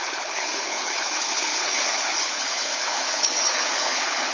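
Steady rushing hiss of churned water and spray as dolphins push a swimmer by the feet across the surface (a dolphin foot push).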